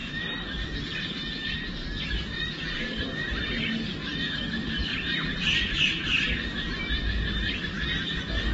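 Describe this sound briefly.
Birds chirping and calling in a steady background chorus of many short chirps.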